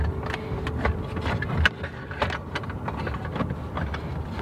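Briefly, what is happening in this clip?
Plastic centre-console trim and wiring connectors of a BMW E46 being handled: many scattered clicks, taps and rattles as connectors are unplugged and trim pieces are worked loose.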